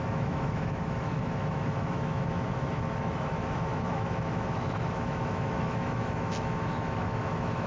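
Distant Delta II rocket in powered flight: a steady low rumble of its motors.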